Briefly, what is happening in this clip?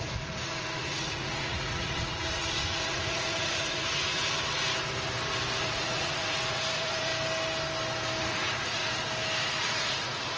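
Southern Pacific diesel locomotives working under load in a coal train pass close by.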